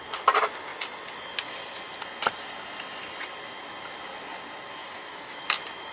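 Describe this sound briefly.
A wrench and a small brass oil-burner fitting handled in gloved hands.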